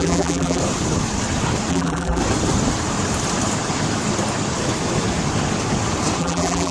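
Miniature railway train running along the track: a steady rumbling noise of the ride with no clear engine tone or distinct rail-joint clicks.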